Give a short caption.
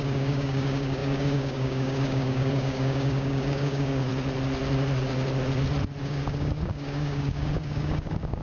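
Drone's electric motors and propellers humming at a steady pitch, heard from on board over wind rushing across the microphone.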